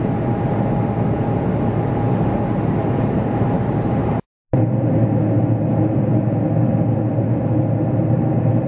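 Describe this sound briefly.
Steady cabin noise of a Boeing 777-300ER climbing out: the even rush of air and its GE90 engines heard from inside the cabin, with a faint steady whine.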